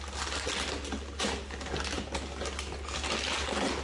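Gift wrapping paper being torn and crinkled off a small cardboard box: irregular rustles and short rips, the loudest about three and a half seconds in.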